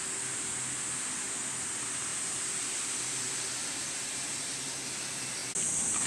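Steady hiss of a park fountain's splashing water. About five and a half seconds in it gets suddenly louder, with a few faint clicks.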